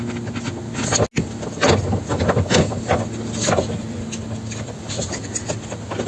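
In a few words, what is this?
wrench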